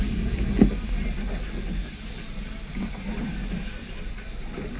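Steady low rumble of a sport-fishing boat under way, engine and water against the hull, with a brief knock just under a second in.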